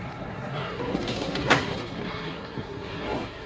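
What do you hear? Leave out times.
Steady rumble of a cattle lorry, with several sharp knocks on its metal trailer.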